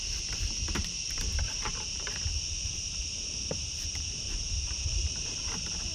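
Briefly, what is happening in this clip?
Jungle insects calling in a steady, unbroken high-pitched drone.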